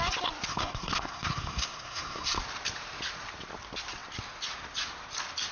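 Irregular light clicks and knocks, a few per second, loudest in the first two seconds and fading away toward the end.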